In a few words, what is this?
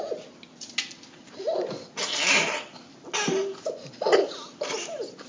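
baby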